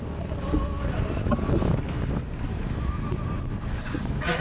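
Wind buffeting the phone's microphone at the window of a moving road vehicle, over the steady low rumble of the vehicle driving along.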